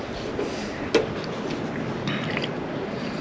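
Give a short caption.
Hands working a plastic bottle of wet potting soil.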